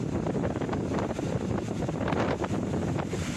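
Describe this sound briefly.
Ocean waves breaking and washing around shore rocks, with heavy wind buffeting the microphone.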